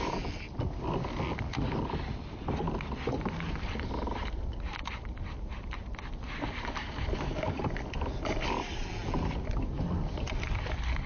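Fishing kayak on the water: a low steady rumble with scattered small clicks and knocks of gear on the hull, and two short hissing bursts, one at the start and one about eight and a half seconds in.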